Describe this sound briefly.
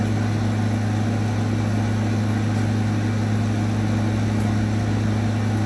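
Electric dog grooming clippers running with a steady, unchanging buzz.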